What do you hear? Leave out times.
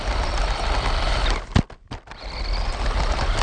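Electric motor and gears of a 1/18-scale 4WD RC truck whining, with the pitch rising and falling with the throttle as it drives over gravel and grass. It is heard up close from a camera mounted on the truck.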